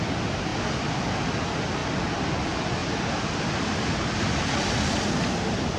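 Sea surf breaking and washing over a pebble beach: a steady rush of waves that swells a little about four and a half seconds in.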